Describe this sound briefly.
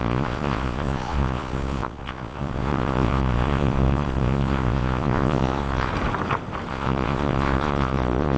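Wind rushing over the camera's microphone on a fast mountain-bike descent, mixed with the tyres rolling over loose rocky dirt and scattered knocks from the bike over rough ground.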